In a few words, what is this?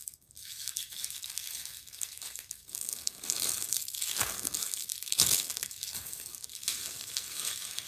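plastic wrapper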